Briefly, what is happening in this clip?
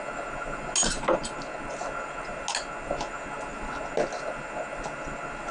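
Hands kneading and mixing slime in a plastic tub, with a few sharp clicks and knocks of the container being handled.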